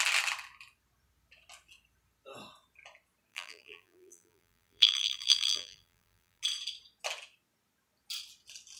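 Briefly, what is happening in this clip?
Small metal cups clinking and ringing against each other and the bowls as jelly beans are handled and dropped into them: a scatter of separate short clinks with quiet gaps between.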